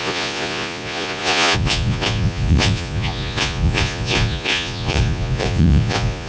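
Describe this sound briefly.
Dry fallen leaves rustling in swells as they are scooped and pushed aside by hand.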